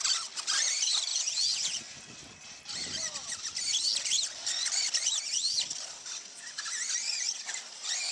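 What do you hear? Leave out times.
Radio-controlled off-road trucks racing on a dirt track, their motors whining high and gliding up and down in pitch as they accelerate and slow through the corners, several overlapping at once.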